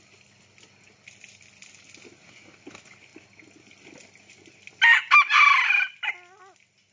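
An F2 red junglefowl rooster crowing once about five seconds in: a short, loud crow that ends abruptly with a brief falling tail. Before it, a faint steady high hiss and a few soft clicks.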